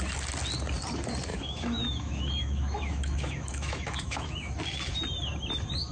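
Birds chirping faintly, a scatter of short falling chirps, over a low steady rumble of outdoor background noise.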